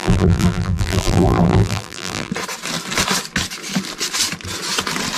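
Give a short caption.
Plastic wrap crinkling and moulded polystyrene packing rubbing and squeaking as a shrink-wrapped suitcase record player is handled and its foam end piece pulled off.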